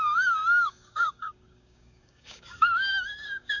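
A high-pitched, wavering, whimper-like whine that lasts about a second, followed by two short squeaks. After a pause of about a second a second, shorter wavering whine comes, then a final squeak.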